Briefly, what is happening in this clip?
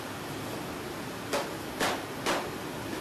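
Commercial kitchen noise.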